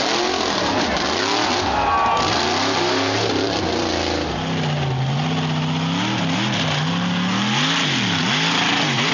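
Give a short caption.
Lifted mud truck engines running at hard throttle, their pitch rising and falling over and over as the throttle is worked through the pit.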